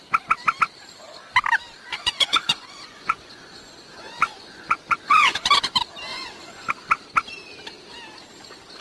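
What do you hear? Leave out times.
Common moorhen calls: rapid runs of sharp clucking notes and chattering, in clusters broken by short pauses.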